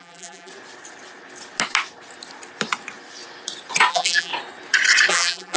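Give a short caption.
Kitchen handling noise: a few separate light clicks and knocks of containers and lids.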